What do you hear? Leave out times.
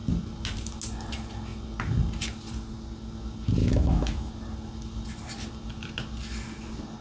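Diamond painting drill pen picking resin drills from a plastic tray and pressing them onto the canvas: scattered light clicks and ticks.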